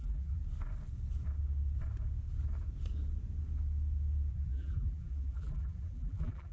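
Strong wind buffeting the camera's microphone: a heavy, steady low rumble, with scattered faint crackles.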